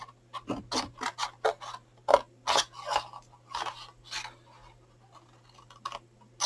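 Scissors snipping through black cardstock in a string of short cuts, pausing for a couple of seconds before a few more snips near the end.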